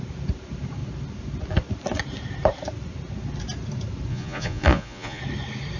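Small metal clicks from pliers pushing a tiny model-railroad spike into a wooden tie beside the rail: a few sharp ticks, the loudest just after four and a half seconds in.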